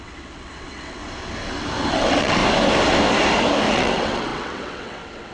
Sound effects > Vehicles
Tram 2025-10-27 klo 20.12.59
Finland, Public-transport, Tram